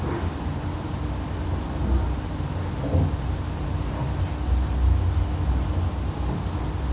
Room night ambience quiet
My room recorded in the night.
Sennheiser MKH 8060, Zoom F4.
Mono
room, ambience